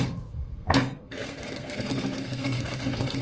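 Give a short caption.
Bruce R5 computerized sewing machine running and stitching with its upper thread cut. It runs steadily.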